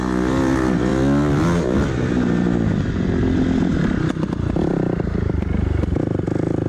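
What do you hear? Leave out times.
KTM 250 dirt bike engine being ridden, revving up and falling back again and again as the throttle is worked, heard close up from the rider's seat.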